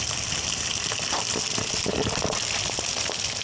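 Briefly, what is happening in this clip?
Rain falling steadily.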